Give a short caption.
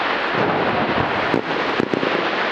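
Fireworks.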